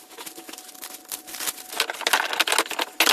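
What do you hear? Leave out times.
Cordless drill-driver backing screws out of a plastic ride-on car body in short, separate bursts.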